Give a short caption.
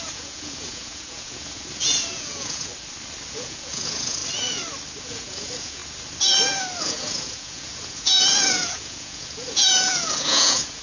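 Kitten meowing again and again.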